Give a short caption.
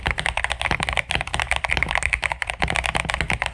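Fast typing on a TM680 mechanical keyboard modded with a polycarbonate plate, PE foam, tape and case foam, fitted with lubed Gateron black clear/black switches and XDA-profile dye-sub keycaps about 1.5 mm thick: a dense run of key clicks.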